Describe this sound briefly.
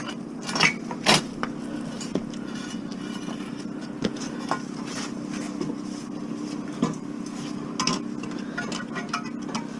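Rusty steel angle-iron frame being handled, clinking and clanking.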